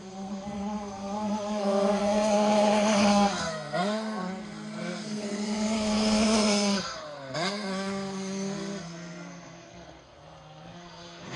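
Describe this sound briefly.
Two 50cc two-stroke kids' dirt bikes, a KTM SX50 and a Husqvarna TC50, racing, their single-cylinder engines revving up and falling back again and again through the corners and jumps.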